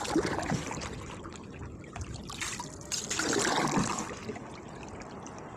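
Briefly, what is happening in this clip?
Seawater trickling and splashing as a wet crab-trap line is hauled hand over hand into a small wooden boat.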